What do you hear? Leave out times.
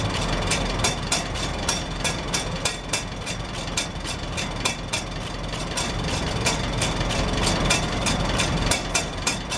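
Farmall Super H four-cylinder engine idling steadily. Exhaust puffs out of the upright chrome stack, and the hinged rain-cap flapper on top lifts with the pulses and taps back onto the pipe in a rapid, even clatter.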